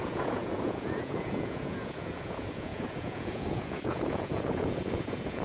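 Ocean surf breaking and washing on the shore, with wind buffeting the microphone.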